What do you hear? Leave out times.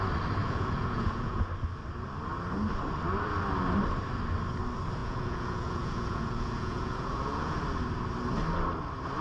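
Jet ski engine running hard at speed, its pitch rising and falling again and again as the throttle works across a boat's wake. Water spray and wind rush over it throughout.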